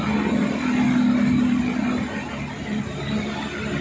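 Steady low background hum with no distinct event.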